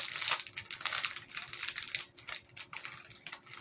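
Crinkling and rustling of a Pocky box's plastic inner pouch as it is handled to get a biscuit stick out. The crinkling is busiest for the first two seconds or so, then thins to scattered crackles.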